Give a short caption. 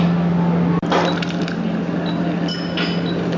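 Self-service coffee and tea dispenser humming steadily.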